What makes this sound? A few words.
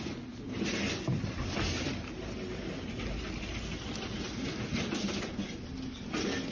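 room noise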